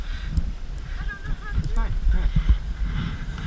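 Brief talking over a low, uneven rumble of wind and movement on a helmet camera's microphone.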